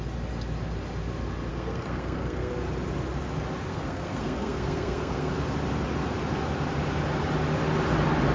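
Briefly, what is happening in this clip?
Engine and tyre noise of traffic heard from inside a moving car.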